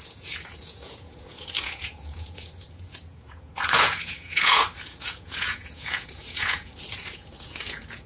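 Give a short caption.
Crunchy dry soap pieces, crushed soap-flower flakes and shavings, crumbled and rubbed between the fingers, giving irregular sharp crackles and crunches.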